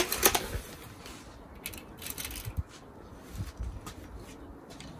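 Hatsan Striker Edge .22 spring-piston air rifle being handled between shots: a quick cluster of loud metallic clicks in the first second, typical of breaking the barrel and cocking the spring. A few lighter clicks follow about two seconds in.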